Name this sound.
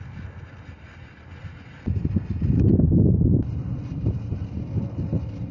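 torch lighter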